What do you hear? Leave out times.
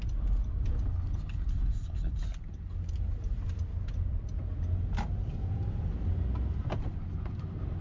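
Inside the cabin of a Honda N-VAN kei van, its 660 cc three-cylinder engine running at low revs under way, with a steady low rumble of engine and road noise.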